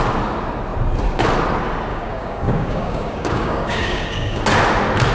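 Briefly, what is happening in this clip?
Squash rally on a glass-walled court.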